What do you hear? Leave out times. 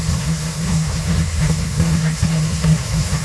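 Ford Crown Victoria P71's 4.6-litre V8 idling rough at the tailpipe after an engine rinse, with a steady hiss over the low exhaust note.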